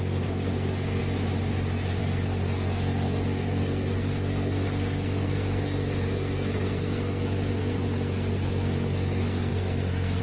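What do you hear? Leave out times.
Malwa bucket-model thresher running steadily while threshing black gram: a constant low mechanical hum with no change in speed.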